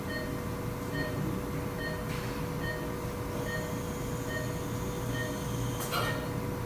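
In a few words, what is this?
patient monitor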